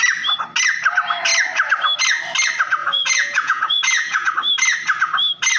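Grey francolin giving its loud repeated call: a short phrase of sharp, high notes, given about ten times in quick, even succession.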